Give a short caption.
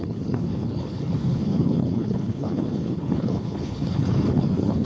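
Wind buffeting the microphone of a moving Yamaha R15 sport motorcycle, with the bike running underneath in a steady, dense rush.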